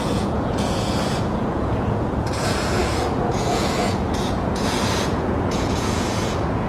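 Aerosol can of engine assembly lubricant hissing in about eight short spurts, each under a second. The spray is coating the camshaft bearing journals of an aluminium cylinder head.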